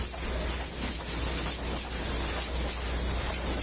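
High-pressure water jet spraying the tarpaulin curtain side of a muddy truck trailer: a steady, loud hiss of spray, with a low steady hum underneath.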